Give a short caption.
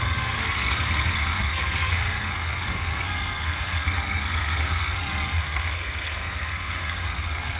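Motorcycle riding at speed: wind rushes over the microphone above a steady low engine drone.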